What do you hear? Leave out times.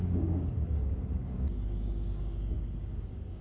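Coach bus engine drone and road rumble heard from inside the passenger cabin, steady and low.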